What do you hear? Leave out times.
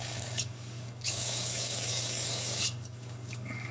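Aerosol brake cleaner sprayed in hissing bursts onto oily tractor casing to degrease it.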